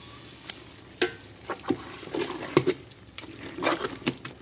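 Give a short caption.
Metal tongs and kitchen scissors working braised pork stomach in an aluminium pot.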